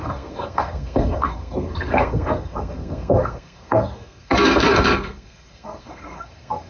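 Chickens clucking, with one short loud squawk about four and a half seconds in.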